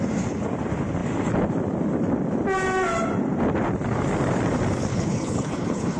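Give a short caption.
Steady running noise of freight trains rolling on the track, heard from a locomotive's cab window, with wheel clatter.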